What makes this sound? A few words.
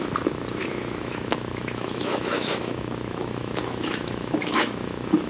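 eating and drinking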